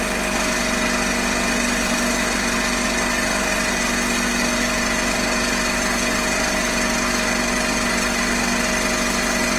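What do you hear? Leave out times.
16mm film projector running with a steady mechanical clatter and motor hum.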